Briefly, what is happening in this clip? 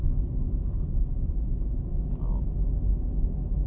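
Car driving, heard from inside the cabin: a steady rumble of road and engine noise.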